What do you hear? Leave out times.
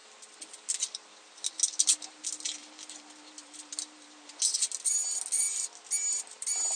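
Small clicks and metallic clinks of screws, screwdrivers and metal laptop parts being handled on a hard floor during a teardown.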